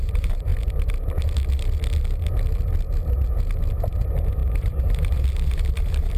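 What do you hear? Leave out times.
Wind buffeting the microphone of a camera on a moving bicycle: a steady low rumble, mixed with tyre and road noise.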